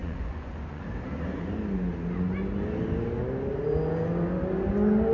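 Boeing 777-300ER's twin GE90-115B turbofan engines passing overhead: a steady jet rumble that grows louder, with tones gliding upward in pitch over the last few seconds.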